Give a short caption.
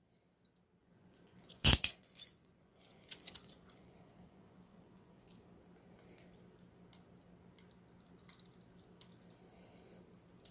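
Steel Hiatt Peerless handcuffs being handled.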